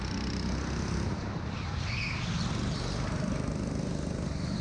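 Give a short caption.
Go-kart engine running under load from on board the kart, its pitch rising and falling with the throttle through the corners.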